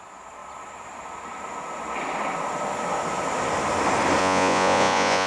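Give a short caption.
Passenger train approaching and running through the station at speed.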